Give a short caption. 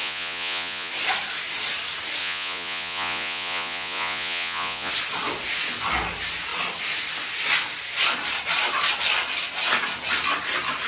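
Hand float being rubbed over fresh mortar render to finish it: a loud, coarse scraping hiss made of quick back-and-forth strokes.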